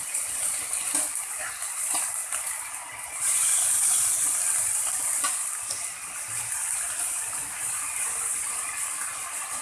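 Chunks of tuna sizzling as they sauté in hot oil in a wok, a steady frying hiss. A couple of sharp clicks come from the metal spatula against the pan in the first half.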